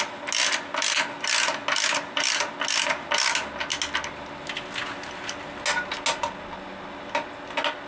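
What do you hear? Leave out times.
Bicycle rear freewheel ratcheting as its cogs are turned by hand.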